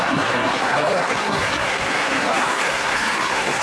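Studio audience applauding and laughing.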